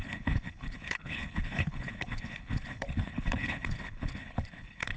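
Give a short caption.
Footfalls on a dirt trail in a quick, steady rhythm, heard as dull thuds through a chest-mounted GoPro Hero 2 that jolts with each step.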